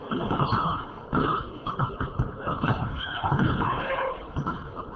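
Basketball bouncing on a hardwood gym floor: a string of irregular thuds over a steady background hum of the gym.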